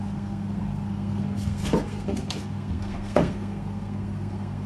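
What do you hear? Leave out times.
A steady low hum with a few sharp taps on glass as a cat paws at a glass door.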